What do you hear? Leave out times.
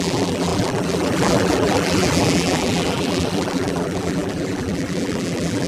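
Atlantic surf breaking on a sandy beach.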